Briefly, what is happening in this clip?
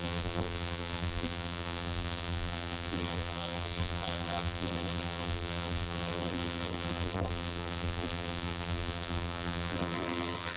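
Fishing boat's engine running steadily at sea.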